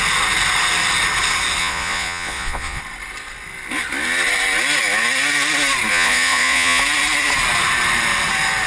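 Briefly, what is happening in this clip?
Honda CR250 two-stroke motocross bike's engine revving hard and backing off again and again as it is ridden around a dirt track, its pitch climbing and falling with the throttle, with quieter off-throttle stretches. It is heard close up from the rider's helmet.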